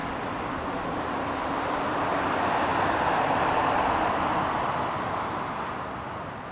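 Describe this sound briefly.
Boeing 787-8 airliner landing and rolling out.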